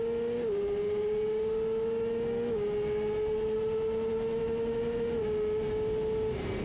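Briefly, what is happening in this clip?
Sport motorcycle engine under hard acceleration at high revs, its pitch climbing between upshifts and dropping sharply at each of about five gear changes, over a steady rush of wind.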